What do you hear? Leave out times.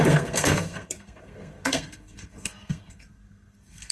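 Workshop handling noise as tools are fetched: a few scrapes and knocks.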